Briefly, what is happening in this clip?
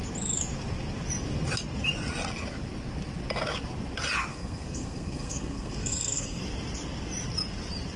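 Flat metal spatula scraping and turning egg bhurji on an iron tawa, a few short scrapes spread through.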